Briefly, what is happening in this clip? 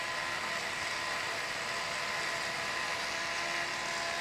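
Electric toothbrush running steadily while brushing a macaque's teeth, a buzzing whine whose tone shifts as the head moves around the mouth.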